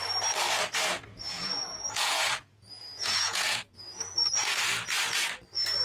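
Cordless drill/driver with a Phillips bit driving screws through an aluminium angle track into plywood, in five short runs: each starts with a high motor whine and ends in a louder, harsher burst, with brief pauses between.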